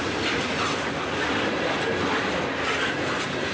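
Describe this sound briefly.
CSX coal train's hopper cars rolling past close by: a steady, loud rumble and clatter of steel wheels on rail.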